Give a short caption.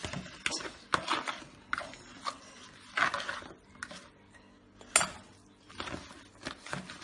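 Hands mixing raw chunks of sheep's liver and heart with spices in a plastic bowl: a run of irregular short clicks and rustles.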